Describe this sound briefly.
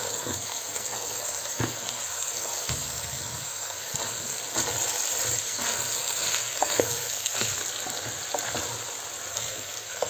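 Boiled white beans, meat and onion sizzling in oil and tomato and pepper paste in a steel pot, stirred with a wooden spoon that scrapes and knocks against the pot now and then.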